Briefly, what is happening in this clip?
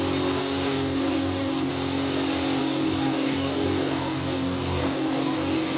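Tow boat's engine running steadily at towing speed, with water rushing and wind noise over it.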